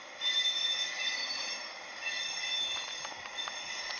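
Steel wheels of freight cars, empty rail-train flatcars, squealing against the rails as the train enters the yard. The shrill squeal of several high tones sets in about half a second in, dips briefly near the middle and comes back.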